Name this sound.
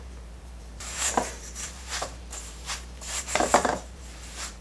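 spatula and bowl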